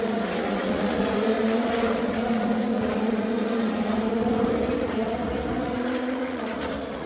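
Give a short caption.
A pack of SUPER GT race cars running one after another, their engines rising in pitch over and over as they accelerate up through the gears, several cars overlapping at once.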